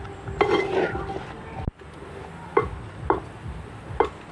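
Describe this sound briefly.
Kitchen utensils clinking and clattering against pots and dishes.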